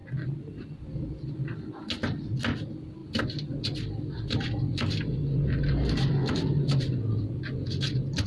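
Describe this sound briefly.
Serrated kitchen knife chopping green chillies on a plastic cutting board: irregular sharp taps of the blade striking the board.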